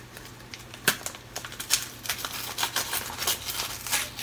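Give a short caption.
Paper mailing envelope being torn open and handled.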